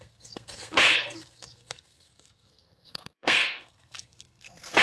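Three sharp whip-like swishes, about one second, three and a half seconds and five seconds in, each lasting about half a second, with a couple of quick clicks just before the second.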